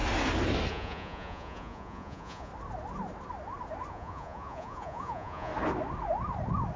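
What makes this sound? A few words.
siren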